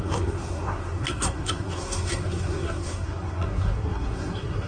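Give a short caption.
Close-miked chewing and biting of satay meat: irregular wet mouth clicks and smacks, with the occasional tap of a bamboo skewer. A steady low hum runs underneath.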